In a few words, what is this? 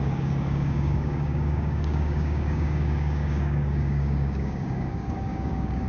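car interior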